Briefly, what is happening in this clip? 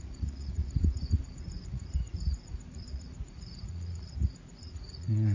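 Insects chirping in a steady, high-pitched rhythmic pulse.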